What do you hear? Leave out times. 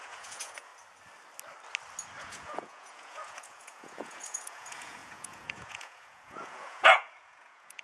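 Dogs barking and yipping now and then.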